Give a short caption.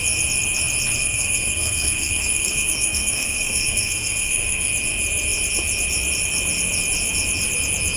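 Night insect chorus: crickets trilling steadily at several high pitches, one of them pulsing rapidly.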